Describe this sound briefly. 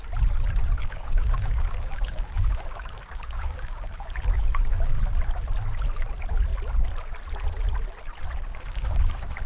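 Shallow stream rushing and splashing over rocks right beside the microphone: a steady, full water noise with a low, uneven rumble underneath.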